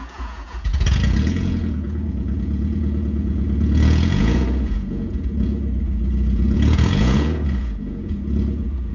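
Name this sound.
car engine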